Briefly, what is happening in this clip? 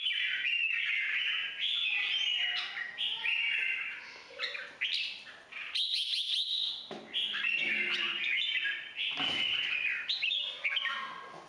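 Caged red-whiskered bulbul singing.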